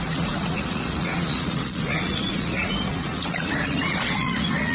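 Birds chirping in short calls over a steady low hum. A few light splashes come near the end as a shot fish thrashes at the water surface.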